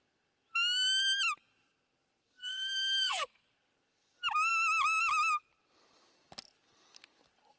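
Three high, whistle-like roe deer fiep calls. The first two are short and hold their pitch before dropping away at the end. The third, about halfway through, is longer and wavers. Faint rustling and a single click follow.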